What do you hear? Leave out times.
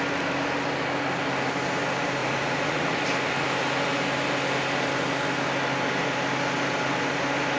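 A steady mechanical drone with a constant low hum under a broad hiss, unchanging throughout.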